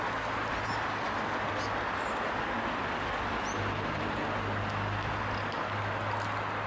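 Steady outdoor ambience of wind and rippling lake water, with a few faint high bird chirps and a low steady hum that grows louder about three and a half seconds in.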